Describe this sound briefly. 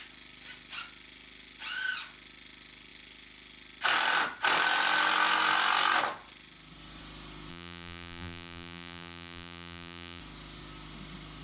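Cordless drill driving screws into wooden boards.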